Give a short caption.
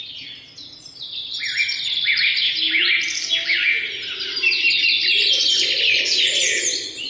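Recorded songbirds chirping rapidly and without pause, the chorus swelling and fading in waves.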